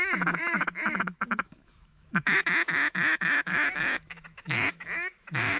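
Duck call blown to imitate quacking ducks: a run of quacks over the first second and a half, a fast series of quacks in the middle, then a few single quacks near the end.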